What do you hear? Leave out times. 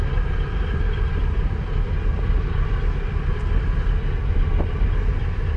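Steady drone of a boat's engine heard from on board, a constant low rumble with a steady whine above it, while wind buffets the microphone.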